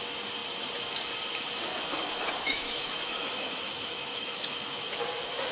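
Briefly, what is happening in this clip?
Automatic welding machine for stainless steel door handles running.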